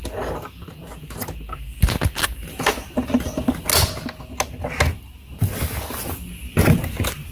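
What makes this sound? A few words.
sewing machine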